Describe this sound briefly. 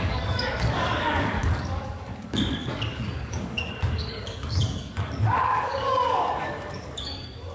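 Basketball dribbling on a hardwood gym floor, a run of repeated thumps, with short high sneaker squeaks and voices calling out, all echoing in the gym.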